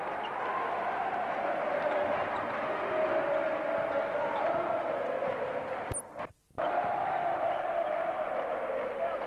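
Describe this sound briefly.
Basketball game sound: a basketball bouncing on the court over steady arena crowd noise.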